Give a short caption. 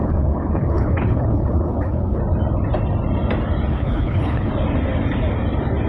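Passenger coaches of a locomotive-hauled train rolling past close by: a steady wheel-on-rail noise, with the class 37 diesel locomotive at the head of the train drawing away.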